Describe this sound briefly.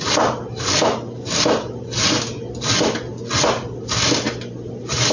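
Kitchen knife slicing cabbage into thin strips on a cutting board.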